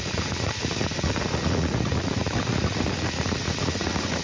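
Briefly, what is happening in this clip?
Angle grinder with an abrasive disc running steadily at full speed, a loud, even machine noise.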